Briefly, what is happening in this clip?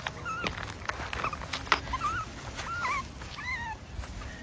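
Puppies chirping.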